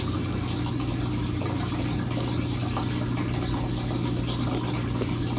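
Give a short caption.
Aquarium filter running: water splashing and bubbling where the filter outflow enters the surface, with many small fizzy ticks over a steady low hum.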